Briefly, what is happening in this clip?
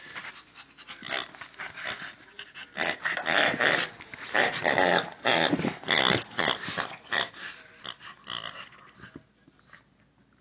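A Shih Tzu chewing a rubber pig toy: quick runs of short squeaky grunts from the toy as it is bitten, mixed with the dog's growling.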